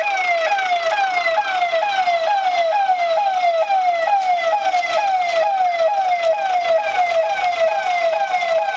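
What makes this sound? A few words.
siren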